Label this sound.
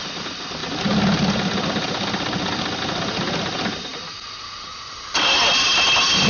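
outboard motor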